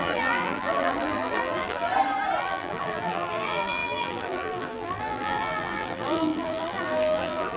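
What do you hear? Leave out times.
Crowd chatter: many people talking over one another at once, at a steady level throughout.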